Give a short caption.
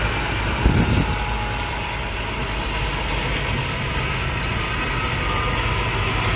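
Diesel engines of semi tractor-trailers running as the trucks drive slowly past one after another, with a steady low rumble and a faint whistle that glides up and down in pitch.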